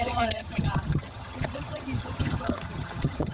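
Indistinct voices talking, broken by several sharp knocks, over a low rumble.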